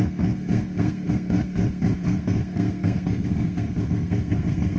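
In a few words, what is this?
truck engine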